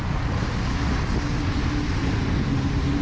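Dodge Challenger R/T's 5.7-litre HEMI V8 running steadily at moderate revs while driving on a wet road, with tyre and wind noise.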